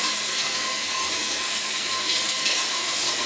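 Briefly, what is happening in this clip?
Shower water running: a steady spray hiss with a thin, steady whine underneath.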